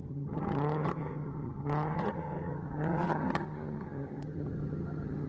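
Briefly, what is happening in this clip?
2003 Subaru WRX's turbocharged flat-four engine revved several times at the exhaust, its pitch climbing and falling with each blip. It runs with a freshly fitted up-pipe in place of a cracked one that had kept the car from boosting fully.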